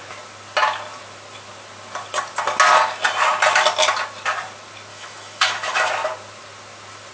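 Light clinks and rattles of a thin aluminium drink-can lantern and its wire hanger being handled and hung up, in a few short clusters, with a sharp clink about two and a half seconds in as the loudest.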